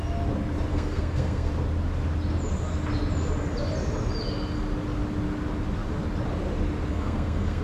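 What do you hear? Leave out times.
Steady low rumble and hum of a running vehicle, with a held mid-pitched tone that fades in and out. A few short, high chirps are scattered through it.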